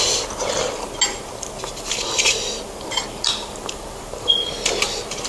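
Close-up chewing and mouth sounds of people eating noodles wrapped in lettuce leaves, with a few short, sharp clicks scattered through.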